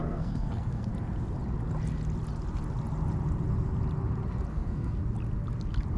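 Shallow lake water sloshing around an angler's waders, over a steady low rumble.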